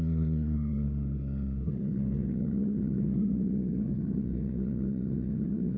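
2019 BMW R nineT's boxer twin engine running through an Akrapovic slip-on exhaust, heard onboard while riding. Its pitch eases down for about two seconds, breaks briefly, then holds steady.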